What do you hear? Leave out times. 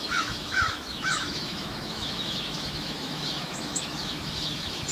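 A bird calling in short groups of two or three calls.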